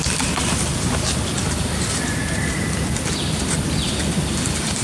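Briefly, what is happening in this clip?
Dry leaf litter crackling and rustling as macaques scuffle on the forest floor.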